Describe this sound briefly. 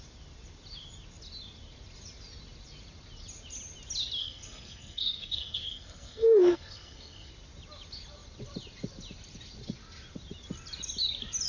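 Birds chirping and singing in the background throughout.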